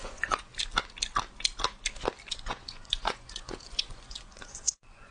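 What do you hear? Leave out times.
Close-up mouth sounds of eating small shelled sea snails by hand: rapid wet clicks, sucking and chewing.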